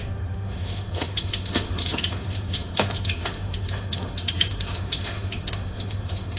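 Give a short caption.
Mustard seeds crackling and popping in hot oil in a frying pan while being tempered.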